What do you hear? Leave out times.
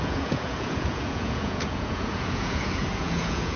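DAF truck driving under way: a steady low diesel engine and road rumble whose pitch shifts now and then.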